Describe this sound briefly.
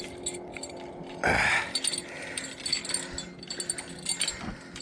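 Baitcasting reel being cranked with light metallic clicking as line is won back from a hooked striped bass, over a steady low hum.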